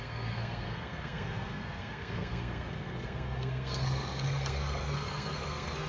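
Railway station concourse ambience, a steady low rumble. About three and a half seconds in, a high hissing whir starts, runs for about two and a half seconds, and cuts off sharply.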